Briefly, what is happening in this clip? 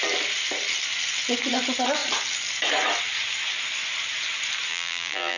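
Chopped onions sizzling in hot oil.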